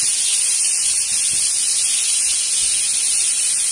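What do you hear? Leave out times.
Sliced meat and garlic sizzling in hot oil in a wok as they are stir-fried: a steady high hiss that dips briefly several times, with a few light knocks.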